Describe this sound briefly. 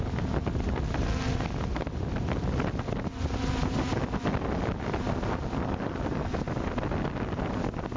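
Multirotor drone's motors and propellers running steadily, recorded by the camera on board, with wind buffeting the microphone.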